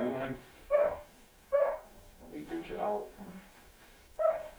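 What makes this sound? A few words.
dog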